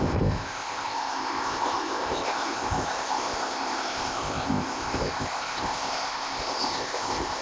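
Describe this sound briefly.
Empty wire-mesh sugarcane bins on Tully Mill's 2 ft gauge cane railway rolling past.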